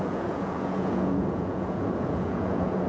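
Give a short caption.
Emirates Airbus A380's four jet engines at climb power as it passes overhead.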